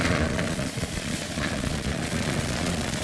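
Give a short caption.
Headless Horseman firework fountain burning.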